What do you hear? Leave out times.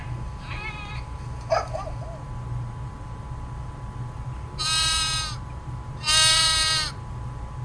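Sheep bleating.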